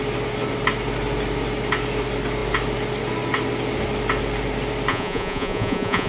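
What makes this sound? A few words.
ticking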